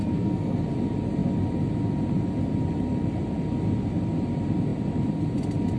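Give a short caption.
Jet airliner cabin noise during the climb after takeoff: the engines and rushing airflow make a steady deep rumble, with a thin steady high tone over it.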